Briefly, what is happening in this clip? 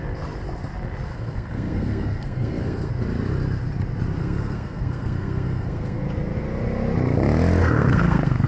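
Electric motor and belt drive of an MST CMX radio-controlled rock crawler, converted to a front-mounted motor, whining as it climbs over rock and dirt, its pitch rising and falling with the throttle, with tyres scraping on stones.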